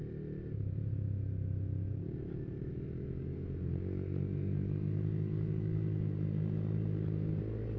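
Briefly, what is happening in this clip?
Yamaha Vixion R's single-cylinder 155 cc engine running under way at moderate speed, its note rising and falling several times as the throttle is worked.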